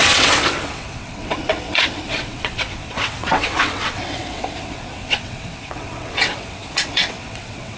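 Light clicks and taps from handling a steam-engine walking stick, a cane with a small oscillating steam engine in its head, with a brief rustle about half a second in.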